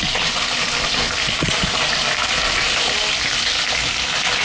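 Fish frying in oil in a metal wok on a gas burner: a steady sizzle with crackling, while a spatula stirs it and knocks against the pan a few times, loudest about one and a half seconds in.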